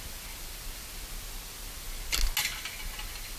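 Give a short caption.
Natural-fork slingshot with 1745 tubing being shot in quick succession.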